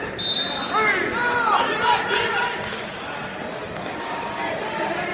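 Wrestling shoes squeaking on the mat in a cluster of short squeaks about a second in, as the wrestlers scramble, with voices of coaches and spectators in the gym.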